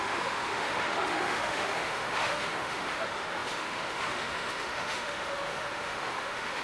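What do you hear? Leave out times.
Steady noise of heavy trucks and road traffic passing, with a few short clatters.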